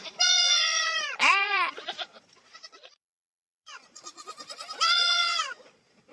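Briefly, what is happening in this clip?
A kid goat and a lamb bleating at feeding time while they jostle for a bottle, a run of about ten short bleats, each rising and falling in pitch.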